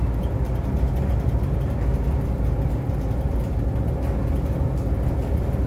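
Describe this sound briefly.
Inside a city bus at freeway cruising speed: the steady low rumble of the engine and road noise, with a faint steady whine.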